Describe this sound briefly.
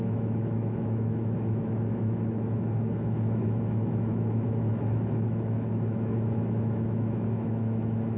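Pilatus PC-12's single Pratt & Whitney PT6A turboprop engine and propeller in flight, heard inside the cabin: a loud, steady drone with a deep propeller hum and a higher steady tone above it, unchanging throughout.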